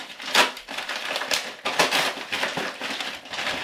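Paper wrapping being torn open and crumpled by hand: a dense, continuous crinkling and crackling with several sharper, louder rustles.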